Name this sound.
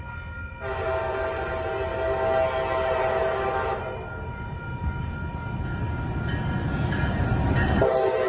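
train horn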